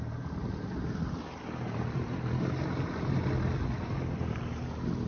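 Old two-stroke outboard motor running steadily, pushing the small skiff along, with wind noise on the microphone.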